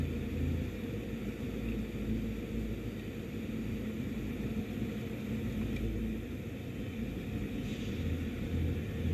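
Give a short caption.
Low rumble of wind and road noise from a moving Audi Q7 SUV, picked up by a camera mounted on the outside of the body beside a wheel, with the tyre rolling over the pavement.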